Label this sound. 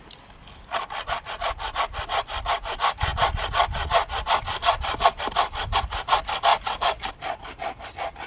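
bow saw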